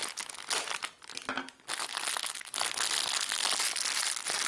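Clear plastic bag crinkling as it is snipped with scissors and pulled open by hand: scattered crackles at first, then a dense, continuous crinkling from about two seconds in.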